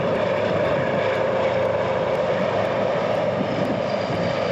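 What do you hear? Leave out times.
Recorded diesel engine sound for a model Monighan 10W dragline, running steadily with a deep, even drone.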